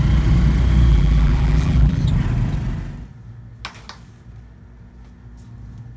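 Road traffic with motorbikes and cars passing, a steady low rumble that cuts off about three seconds in. Then two quick soft knocks as a fabric bag is set down on a marble tabletop.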